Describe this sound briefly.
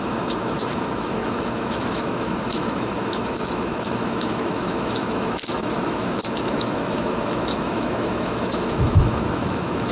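Close-miked squirrel eating at a bird feeder: scattered sharp crunches and clicks of chewing.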